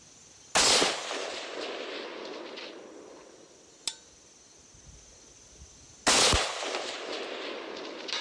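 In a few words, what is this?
rifle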